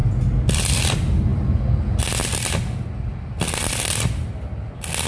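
Stick (arc) welding on thin square steel tube with a 2.3 mm electrode: the arc crackles in four short bursts about a second and a half apart, with quieter gaps as it is broken and struck again, the intermittent arc used to keep thin metal from burning through. A steady low hum runs underneath.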